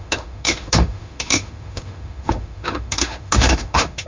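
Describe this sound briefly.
Irregular light clicks and knocks of hand tools working at a gear stuck on a power drill motor's shaft held in a vise; the gear is not coming off easily.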